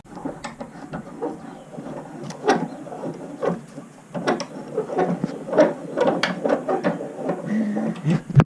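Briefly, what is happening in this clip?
Metal tools and scrap parts clinking and clattering as they are handled on a workbench: a run of irregular knocks and rattles.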